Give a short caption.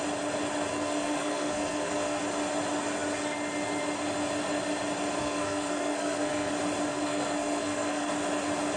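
Steady electric motor whir with a constant hum in the robot cell, unchanging in pitch and level.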